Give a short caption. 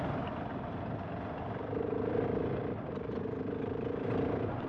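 GasGas ES700 enduro bike's single-cylinder four-stroke engine running as the bike is ridden along a trail, its level swelling and easing a little.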